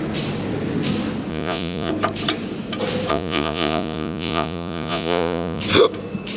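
A run of light irregular clicks and knocks as a finger works the metal call button on an old elevator's stainless landing panel. About five and a half seconds in comes one sharper, louder click. A steady high tone runs underneath.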